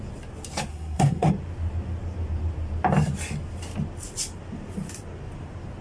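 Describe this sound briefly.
Corded electric drill boring a hole through a wooden cutting board's handle. It runs steadily.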